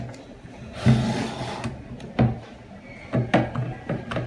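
Tubular roller-shade motor being slid into an aluminium roller tube: a scraping, rubbing slide, then a few sharp clicks and light knocks as the motor head seats at the tube end.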